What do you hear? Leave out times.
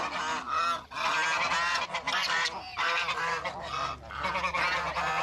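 A flock of domestic African and Toulouse geese honking and calling over one another almost without pause.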